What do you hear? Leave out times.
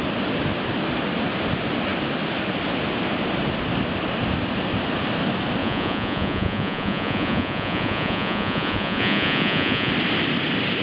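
Heavy ocean surf breaking and washing ashore: a steady roar of crashing waves and foam.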